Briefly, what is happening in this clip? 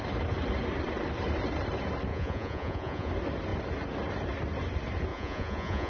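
Helicopter hovering close by.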